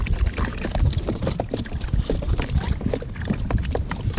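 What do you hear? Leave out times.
Wind rumbling on the camera microphone on a kayak at sea, with many small knocks and taps as a freshly caught bait fish is unhooked and handled on the kayak's deck.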